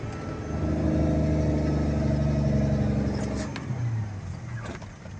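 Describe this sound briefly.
A road vehicle driving.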